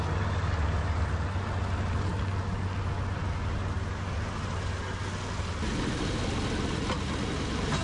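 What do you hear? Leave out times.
New Holland tractor running steadily while working a McHale Fusion 4 round baler-wrapper in silage.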